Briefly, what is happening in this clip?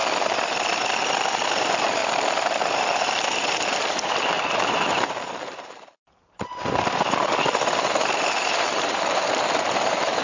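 Onboard sound of a WLToys 144001 RC buggy driving on loose dirt: a loud, continuous rattling din from the chassis and tyres on the gravel, with the electric motor's whine rising and falling with the throttle.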